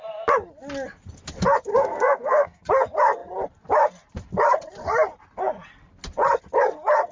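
Dog barking rapidly inside a car, about three barks a second.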